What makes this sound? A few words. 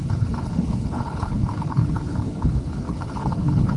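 rain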